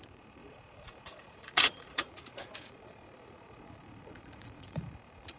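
Fishing gear and boat being handled while a fish is landed: scattered clicks and knocks, the loudest a sharp knock about one and a half seconds in.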